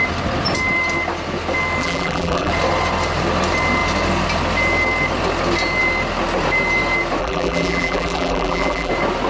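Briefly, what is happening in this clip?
2007 John Deere 160D LC excavator's diesel engine running while the machine moves on its tracks.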